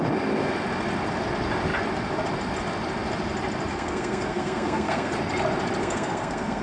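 Class 09 diesel shunter's English Electric six-cylinder engine running steadily as it slowly draws coupled diesel locomotives along a yard siding, with a few faint clicks and short squeaks.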